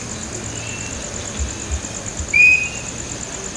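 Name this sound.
cricket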